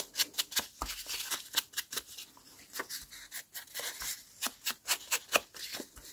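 Small foam ink blending tool dabbed on an ink pad and rubbed along the edge of a book-page paper banner to distress it, the paper crinkling as it is handled: soft, irregular taps and rustles several times a second.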